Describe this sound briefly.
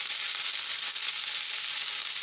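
Sliced ivy gourd (tindora) sizzling in hot coconut oil over a mustard-seed, lentil and curry-leaf tempering as the pieces are tipped into the pan and stirred.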